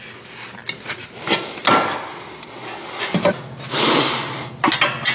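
Metal suspension parts and hand tools knocking, clicking and scraping as a front knuckle is fitted to the coilover and axle. The loudest knock comes about two seconds in, a short rushing noise follows around four seconds, and a few quick clicks come near the end.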